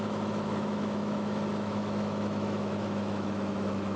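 Cessna 182T's six-cylinder Lycoming piston engine and propeller, heard from inside the cabin as a loud, steady drone at constant power in flight.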